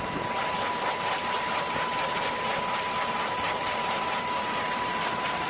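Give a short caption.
Steady jet engine noise from F-35 fighters: an even rush with a high steady whine.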